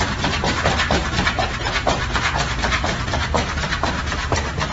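Quick, light footfalls of an athlete doing butt kicks on artificial turf, a steady rhythm of about four to five soft foot strikes a second.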